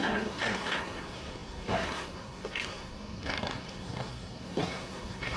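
A few irregular knocks and scuffs at uneven intervals, the loudest cluster in the first half-second, over a low background.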